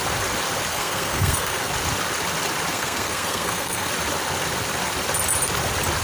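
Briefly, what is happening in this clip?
Water of a small ditch stream flowing steadily, an even rushing of current over its rocky edge.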